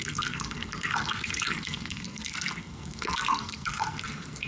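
A hand swishing through bathwater: faint, irregular small splashes and drips, with louder spurts about one and a half seconds in and again about three seconds in.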